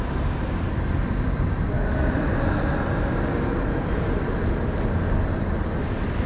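Steady low rumbling background noise of a large hall, with faint light ticks about once a second.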